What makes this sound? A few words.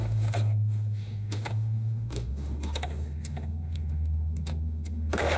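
sewing machine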